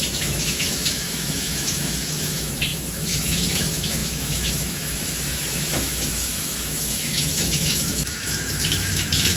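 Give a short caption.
Handheld shower head spraying water over bare feet and splashing into a bathtub.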